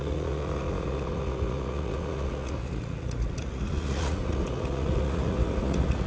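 Yamaha NMAX scooter's single-cylinder engine running while riding, holding a steady note with small rises and dips in pitch.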